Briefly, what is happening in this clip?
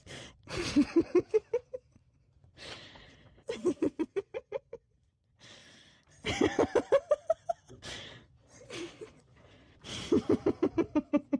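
People laughing in a string of bursts, each a quick run of 'ha-ha' pulses, broken by short pauses.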